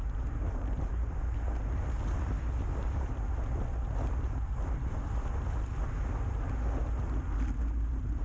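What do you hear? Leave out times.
Wind buffeting the microphone of a GoPro mounted on a moving road bike, a loud steady low rumble, with road noise from the ride underneath.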